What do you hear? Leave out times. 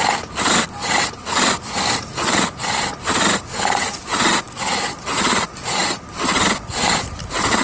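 Sycamore bow drill at work.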